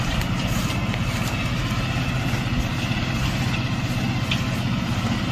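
New Holland TD5.90 tractor's diesel engine running steadily under load while pulling a plough, with a few faint light ticks and rattles.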